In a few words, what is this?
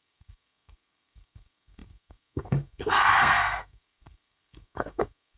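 breath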